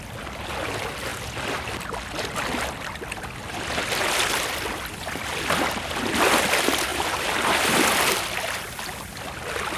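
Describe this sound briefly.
Sea water washing in and out.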